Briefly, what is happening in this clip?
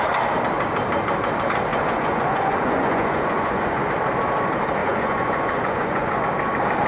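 Steady mechanical din of a construction site with machinery running.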